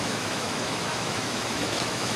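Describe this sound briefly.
Steady, even rushing background noise outdoors.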